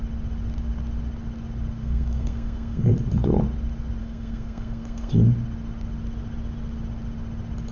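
Computer mouse clicking four times, each a quick press-and-release pair, as faces are selected one by one. Two soft low thuds come between the clicks, over a steady low hum.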